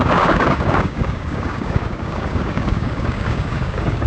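Strong storm wind buffeting the microphone over the rush of heavy surf. The noise is louder for about the first second, then settles into a steady low rumble.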